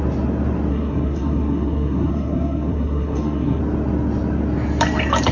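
Slow water drops falling from a kitchen faucet into a glass jug, a faint tick about once a second over a steady low hum. A short cluster of sharper clicks comes near the end.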